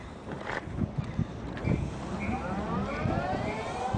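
Vectrix electric scooter's drive motor whining as the scooter pulls away, the whine rising steadily in pitch as it accelerates from about halfway in.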